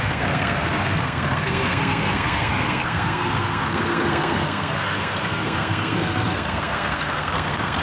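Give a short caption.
Vintage Tri-ang R.159 double-ended diesel model locomotive running on the layout, pulling a rake of passenger coaches: the steady whirr of its small electric motor with the wheels rolling on the rails.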